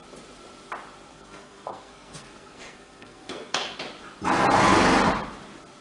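Light taps and scrapes of a horse being groomed, then, a little past the middle, a loud rushing burst lasting about a second.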